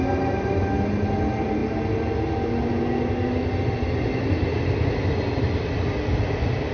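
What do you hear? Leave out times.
Trenitalia E.464 electric locomotive and its regional train running through the station.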